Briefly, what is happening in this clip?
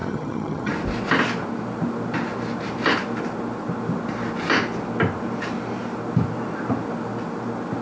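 Kitchen knife cutting an onion on a cutting board.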